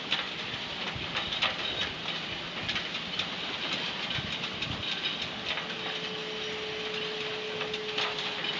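Steady rushing noise of wind on the microphone, with a few light knocks and clicks as a fish is handled. A faint steady hum comes in about six seconds in and stops near the end.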